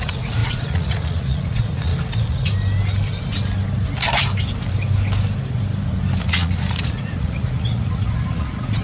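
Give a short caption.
Hands tearing cooked chicken apart in a stainless steel bowl, making scattered soft clicks and taps, over a steady low outdoor rumble with a few faint chirps.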